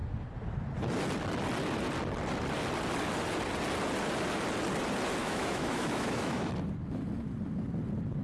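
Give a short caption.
Steady low road rumble of a car driving, heard from inside the cabin.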